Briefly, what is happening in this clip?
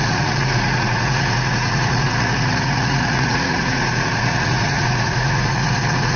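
Diesel engine of a 47-horsepower LS 4047 compact tractor running steadily at an even, unchanging pitch while the backhoe is worked.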